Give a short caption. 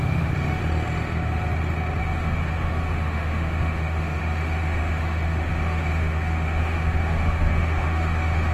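Iseki compact tractor's diesel engine running steadily under load while it pulls a rotary tiller through a flooded rice paddy.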